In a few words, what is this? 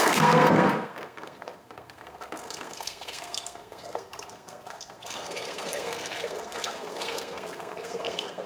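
pouring fluid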